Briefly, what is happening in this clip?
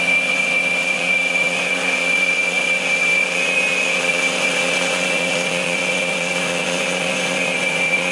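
PAUL K3U800 shaft multi-rip saw running steadily with no cut being made: an even motor hum with a high whine over it.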